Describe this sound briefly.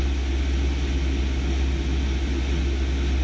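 Light aircraft's piston engine and propeller running steadily in flight, heard loud inside the cockpit as a constant low drone.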